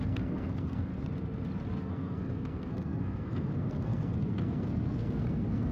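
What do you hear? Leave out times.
Airbus A320 airliner heard from inside the cabin as it lands: a steady engine drone with a couple of held tones.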